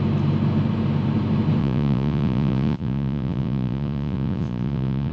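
Excavator engine running steadily, a low even hum.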